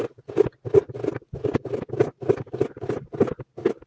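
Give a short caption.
Chef's knife slicing a dried sausage into rounds on a plastic cutting board, each stroke a short knock of the blade meeting the board.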